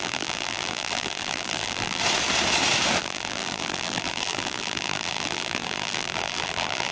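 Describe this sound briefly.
Dominator Fireworks ground fountain burning: a steady rushing hiss of sparks thick with small crackles.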